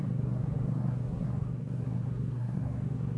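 Yamaha FZ-07's parallel-twin engine running at a steady cruise. Its note holds even, with no revving or gear changes.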